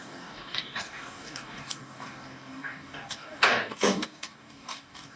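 Footsteps on a concrete floor, heard as scattered light clicks, with two louder thumps close together about three and a half seconds in.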